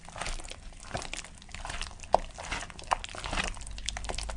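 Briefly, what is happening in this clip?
Hands squeezing and kneading thick, wet gym chalk paste in a bowl: a continuous run of sticky, irregular crackles and squishes, with sharper pops here and there.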